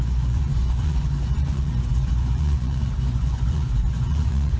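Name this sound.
car engine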